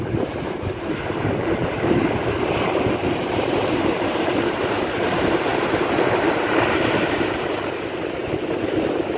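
Ocean surf breaking and washing up a sandy beach: a steady rush of foam and water that swells louder twice as waves come in.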